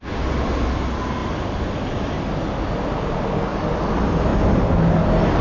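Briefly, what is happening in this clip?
Road traffic going by.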